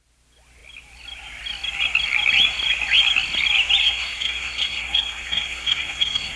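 Birds and insects chirping: a chorus of high twitters over a short, high chirp that repeats at a steady pace, fading in over the first two seconds.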